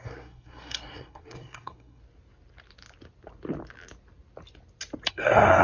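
A man swallowing beer from a glass bottle: soft gulps and small mouth and bottle clicks. Near the end comes a loud breathy exhale about a second long.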